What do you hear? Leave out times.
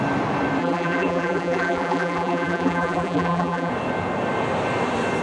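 Diesel freight locomotive horn sounding four blasts as the train nears a level crossing, the last one held longest, over the steady rumble of the approaching train.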